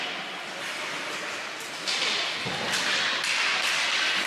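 Ice hockey play echoing in an indoor rink: a steady hiss of skate blades on the ice, then from about two seconds in a run of sharp knocks and clacks of sticks, puck and boards.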